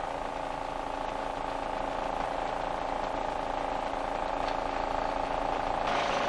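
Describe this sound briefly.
Belt-driven woodworking machinery running steadily with a hum of several held tones.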